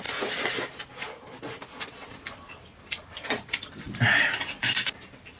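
Noodles slurped up through the lips for about the first second, then scattered light clicks and knocks of chopsticks and dishes on the table. About four seconds in comes a short, louder noise.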